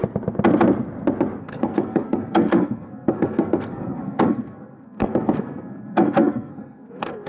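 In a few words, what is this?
machine gun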